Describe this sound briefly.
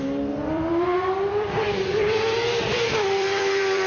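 A vehicle engine accelerating hard.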